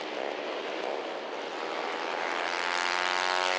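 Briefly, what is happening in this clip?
A pack of 150 cc racing kart engines running hard together, a dense engine drone whose pitch wavers up and down as the karts accelerate and lift through the corners.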